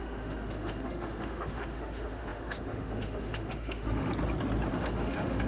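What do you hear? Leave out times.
Bulldozer's diesel engine running steadily, with many small clanks and knocks over it.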